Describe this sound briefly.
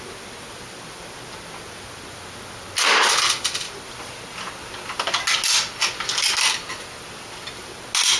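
Daisy Model 1894 lever-action BB gun being worked and fired: a series of sharp clicks and clacks from its lever and action.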